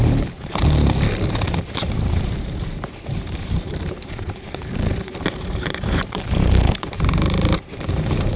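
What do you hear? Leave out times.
Saddle soap being rubbed into thick vegetable-tanned leather with an applicator and a rag by gloved hands: uneven scrubbing and scraping with small clicks as the pieces and tins are handled on a cutting mat.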